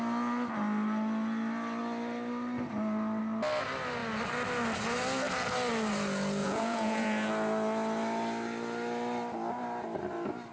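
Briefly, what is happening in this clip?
A Lada 2107 rally car's engine revving hard, its pitch repeatedly holding high, dipping and climbing back as the driver shifts and lifts.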